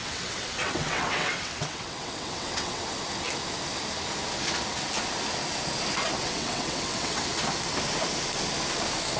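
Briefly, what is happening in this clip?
Denatured-alcohol burners burning under water-filled mess tins in Swedish army stoves: a steady hiss that grows louder through the first two-thirds, with scattered light ticks.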